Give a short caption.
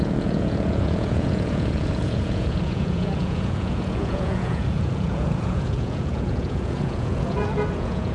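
Street traffic running past, with a steady engine rumble and a horn toot among the vehicles. Under it is the sizzle of beaten egg frying in a wok of hot oil.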